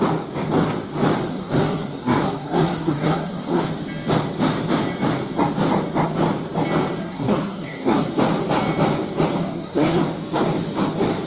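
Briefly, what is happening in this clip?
Narrow-gauge coal-fired steam locomotives working together, led by Denver & Rio Grande Western 2-8-0 No. 346.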